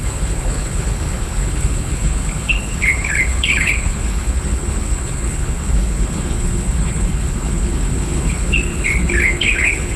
行天宮, Beitou District, Taipei City - birds, Aircraft flying through